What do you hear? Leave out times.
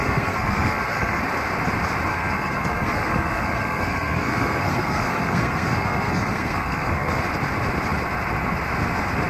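Steady wind noise on a bike-mounted camera's microphone at descending speed, mixed with the hum of road-bike tyres on asphalt.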